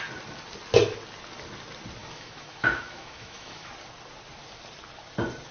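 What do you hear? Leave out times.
Spatula stirring vegetables in a wok.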